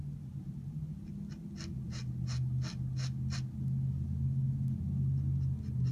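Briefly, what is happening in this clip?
Metal dip-pen nib scratching on paper in short hatching strokes.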